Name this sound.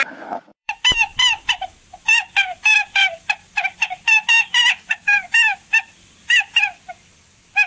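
guinea pig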